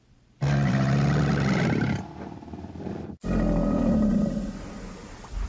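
Crocodile growling in low, drawn-out calls. Near silence comes first, then one call starts just under half a second in; after an abrupt cut a second begins, and a third starts near the end.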